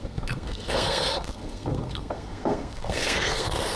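Fingers mixing and scooping rice and pork curry on a banana leaf, with two longer scraping rustles across the leaf and scattered short wet clicks as the food is taken up and eaten.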